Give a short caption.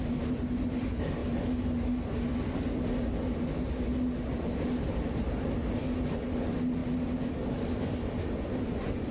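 Passenger train running on the rails, its wheels clicking over the rail joints with a dense rumble.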